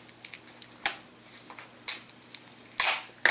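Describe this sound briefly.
Adhesive tape being peeled off the cells of a drone's lithium-polymer battery pack by gloved hands: a string of about eight short crackling rips with pauses between them.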